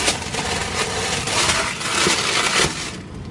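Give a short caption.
Tissue paper crinkling and rustling as it is pulled open by hand.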